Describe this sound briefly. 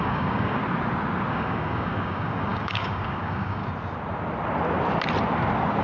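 A wooden baseball bat hitting balls in batting practice.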